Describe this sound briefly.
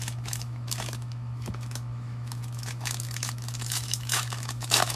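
Plastic-foil trading-card pack wrappers of 2020 Topps baseball cards crinkling and tearing as they are handled and ripped open, in irregular clusters of crackles over a steady low hum.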